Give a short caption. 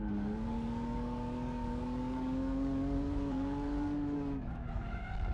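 BMW E36 drift car's engine held high in the revs through a long slide, its pitch slowly rising over tyre noise.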